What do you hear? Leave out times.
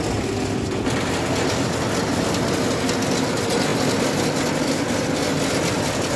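Mahindra tractor's diesel engine running as it tows a trolley loaded with stone, loud and steady when heard from the driver's seat.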